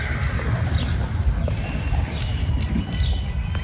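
Outdoor ambience dominated by a low, unsteady rumble, with a few bird chirps and thin whistles in the second half. Faint hoofbeats of a horse moving over sand footing lie under it.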